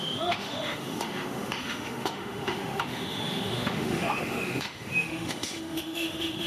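Metal spatula tapping and scraping on a large flat iron griddle (tawa) in irregular knocks, chopping and stirring egg bhurji, over the steady hiss of the frying eggs.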